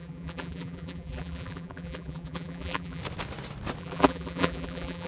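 Plastic packaging rustling and crinkling as bagged clothes are handled, in irregular small crackles, with a couple of sharper ones a little over four seconds in.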